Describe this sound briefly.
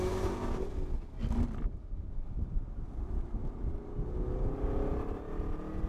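Camaro ZL1's supercharged 6.2-litre LT4 V8 driven hard around a race track, its pitch climbing under acceleration and dropping away several times.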